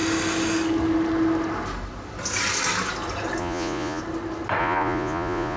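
Kitchen faucet running water into a container at a stainless steel sink, shut off about half a second in. A short splash of poured water follows a couple of seconds later, and a single sharp knock near the end is the loudest sound, over a faint steady hum.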